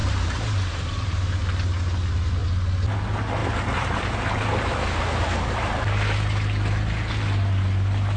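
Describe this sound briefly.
Toyota Land Cruiser 80 series (FZJ80) driving off-road, its 4.5-litre straight-six running under a steady heavy rumble, with water splashing and sloshing around the truck.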